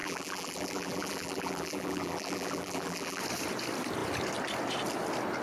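Shallow rock-pool water trickling and lightly splashing as a dog wades through it, with many small crackling ticks over a steady background hiss.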